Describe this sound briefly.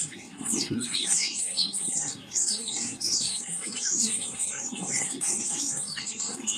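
A flock of small songbirds chirping over one another.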